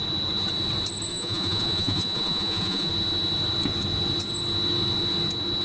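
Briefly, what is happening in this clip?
Tube filling and sealing machine switching on and running, with a steady high-pitched whine that starts abruptly and holds, over a low hum and a few faint mechanical ticks.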